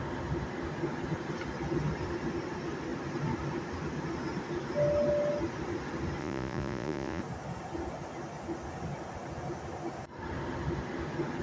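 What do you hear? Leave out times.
Jet airliner cabin noise: a steady engine and air drone with a low hum, heard from a window seat in flight and on descent.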